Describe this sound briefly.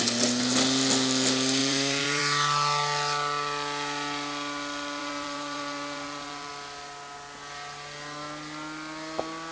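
The engine of a Funtana 40 radio-controlled model plane, revved up and down several times on the ground.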